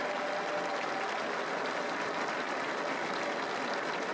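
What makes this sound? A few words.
applause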